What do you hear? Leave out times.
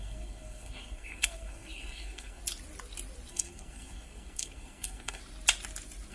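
A child chewing and biting food close to the microphone: irregular sharp clicks and smacks of the mouth.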